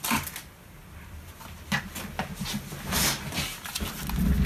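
Hands handling craft supplies on a tabletop: a few light taps, then a swish of a hand sliding over paper a little after three seconds in, and a low rumble of things being moved near the end.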